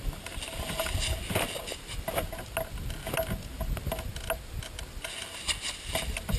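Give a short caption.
Wind buffeting the microphone as a gusting low rumble, with scattered sharp clicks and knocks of gear being handled.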